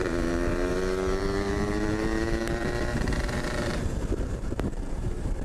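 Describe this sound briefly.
Yamaha F1ZR's single-cylinder two-stroke engine pulling hard under way, its pitch climbing through each gear. Between pulls the throttle shuts off for a moment, several times.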